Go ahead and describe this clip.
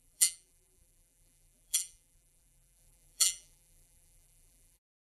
METLImpt Sai Weapon Foley Light, Strike
I recorded my Sai to get a variety of metal impacts, tones, rings, clangs and scrapes.